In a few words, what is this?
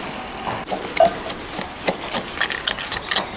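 meat butchering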